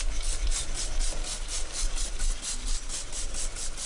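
Trigger spray bottle squeezed rapidly over and over at the gelcoat, a quick train of short hissing squirts about five a second, over a steady low rumble.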